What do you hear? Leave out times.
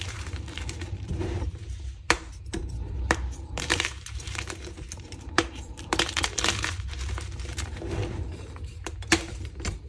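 Dyed gym chalk blocks crushed and crumbled by hand: an irregular run of dry crunches and sharp cracks as the blocks break and the pieces fall onto a heap of broken chalk.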